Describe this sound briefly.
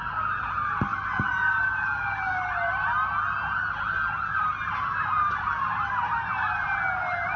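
Several emergency-vehicle sirens wailing at once, their pitches sweeping up and down out of step with one another.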